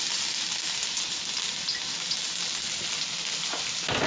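Minced garlic sizzling in hot peanut oil in a wok: a steady hiss with small crackles, and one sharp knock near the end.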